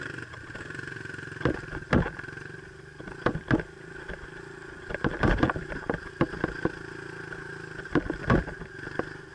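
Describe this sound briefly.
Dirt bike engine running at steady revs on a trail ride, with frequent sharp knocks and clatter.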